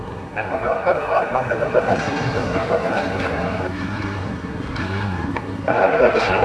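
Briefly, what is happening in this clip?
Eurocopter HM-3 Cougar twin-turbine military helicopter approaching, its rotor and turbine noise getting steadily louder.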